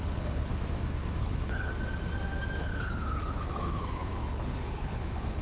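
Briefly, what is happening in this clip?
Petrol pump running while fuel flows through the nozzle into a motorcycle tank, giving a steady low hum.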